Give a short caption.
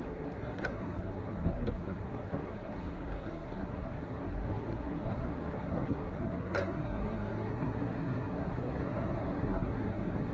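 Steady low rumble of road and engine noise from a car being driven.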